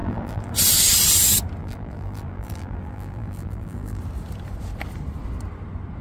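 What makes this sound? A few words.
tyre valve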